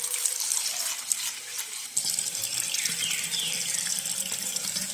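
Water poured from a plastic bowl into an aluminium pot of beans, a steady splashing pour. A single sharp knock near the end.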